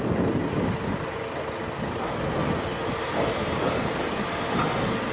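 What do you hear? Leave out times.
Heavy diesel engines running steadily: a Hitachi excavator working its bucket and a Scania V8 tipper truck idling alongside, with an even hum and a few light knocks.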